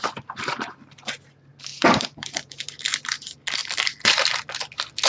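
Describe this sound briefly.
Hands tearing open and handling a sealed box of 2012 Prime Signatures football trading cards: irregular ripping and crinkling of wrapper and cardboard, with a few sharper knocks.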